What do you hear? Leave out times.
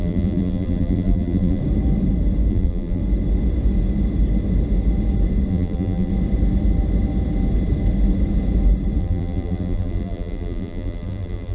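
Boeing 757-200's Rolls-Royce RB211 turbofans heard from inside the cabin during taxi, a steady low rumble.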